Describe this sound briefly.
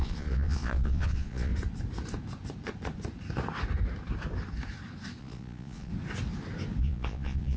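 Old book pages being torn by hand along their edges and handled, a long run of small crackling rips and paper rustles with occasional soft thumps on the cutting mat.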